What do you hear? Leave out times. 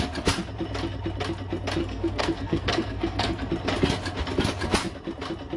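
Original early-1900s New Holland single-cylinder hit-and-miss engine running.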